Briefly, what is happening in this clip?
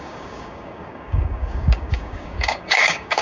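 Tikka .30-06 bolt-action rifle being loaded by hand. Some low handling rumble.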